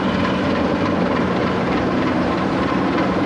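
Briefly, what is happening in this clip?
Steady drone of ship engines and machinery running during berthing, with a constant low hum and a few held tones.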